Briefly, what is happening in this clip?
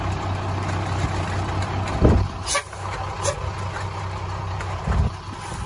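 Heavy diesel engine running close by.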